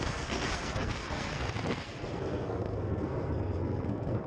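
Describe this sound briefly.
Wind buffeting a helmet-mounted microphone, with road noise, while riding a Zero SR/F electric motorcycle, which adds no engine sound of its own.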